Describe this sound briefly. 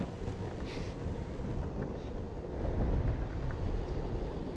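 Wind buffeting the microphone over the rumble of an electric skateboard's rubber wheels rolling on cracked asphalt, with a few sharp clicks.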